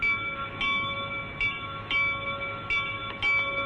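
Altar bells rung at the elevation of the host after the words of consecration: about six bright strikes, one every half to three-quarters of a second, each leaving a ringing tone.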